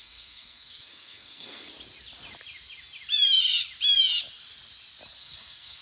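A songbird sings two quick phrases of rapid, falling notes a little over three seconds in. Behind it is a faint, steady high-pitched hiss.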